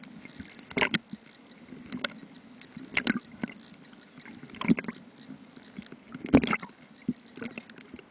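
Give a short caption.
Underwater sound picked up through a camera's waterproof housing.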